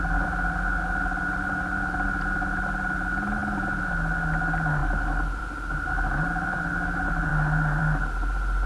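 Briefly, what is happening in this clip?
RC boat's motor running, its low hum stepping and arching up and down in pitch again and again, under a steady high whine.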